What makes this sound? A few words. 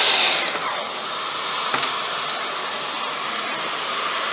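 track saw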